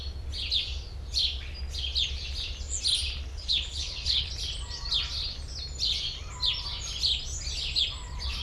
Vierhuisterweg, Rohel, Nederland - early morning birds in Rohel, Fryslãn
i woke up to pee and, hearing the birds outsde, switched on my recorder and went back to sleep for another hour or so.
Spring has just begun, not all birds have returned yet, the blackhat is the latest arrivalk. Enjoy